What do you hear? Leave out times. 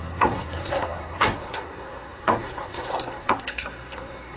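Wooden frame handloom at work.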